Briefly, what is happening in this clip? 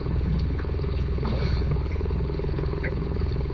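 Yamaha 60 hp outboard motor running at low, steady revs on a small aluminium boat.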